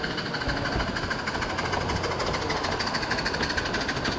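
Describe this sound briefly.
Live steam model locomotive running, its exhaust chuffing in a fast, even beat.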